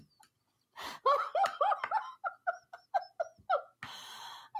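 Laughter: after about a second of quiet, a rapid run of 'ha-ha-ha' bursts, about five a second, then a breathy trailing-off near the end.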